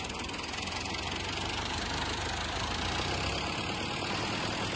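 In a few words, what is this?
tractor engine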